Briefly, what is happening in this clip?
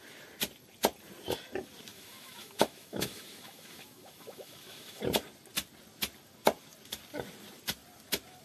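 A knife chopping a heap of leafy greens for pig fodder.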